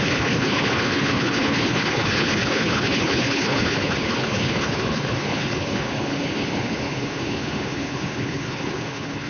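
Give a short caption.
Bulk fertilizer spreader truck driving past over turf, its engine and spreader running with a steady hum over a hiss.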